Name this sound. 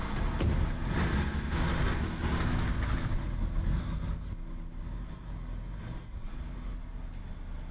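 car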